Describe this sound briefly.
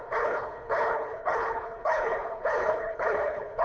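German Shepherd barking at the helper in a bark-and-hold in the protection blind.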